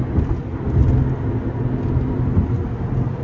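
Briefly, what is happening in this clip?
Road and engine noise heard from inside a moving car's cabin: a steady low rumble with a faint hum.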